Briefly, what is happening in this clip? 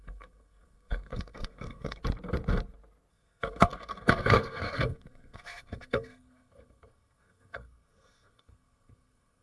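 Handling noise from a small RC boat carrying the camera: bursts of clattering, knocking and rattling as the hull is gripped, lifted and moved about on a dock, with quiet gaps between.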